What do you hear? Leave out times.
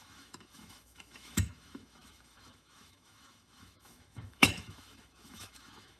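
Cloth-covered wooden rolling pin rolling out whole wheat tortilla dough on a floured pastry cloth: soft rubbing and rolling, broken by a few sharp knocks.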